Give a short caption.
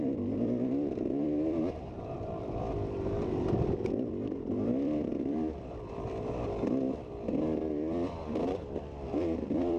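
Dirt bike engine revving hard and easing off over and over.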